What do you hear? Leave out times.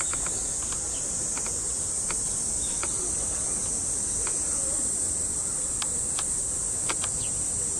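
A chorus of cicadas singing in a steady, high-pitched buzz.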